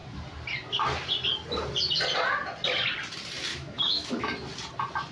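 Caged lark singing in short, varied high-pitched chirps and trills, with brief pauses between phrases.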